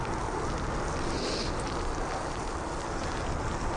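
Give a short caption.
Tyre hiss on wet pavement and wind rush from a 1997 Giant Iguana mountain bike ridden through rain, with scattered ticks of water drops on the camera.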